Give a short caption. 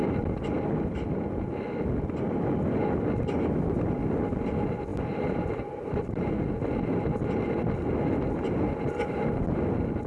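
Wind buffeting a helmet-mounted camera's microphone as a horse gallops across grass, with the dull, irregular thuds of its hoofbeats and the rider's jostling under a steady rush of noise.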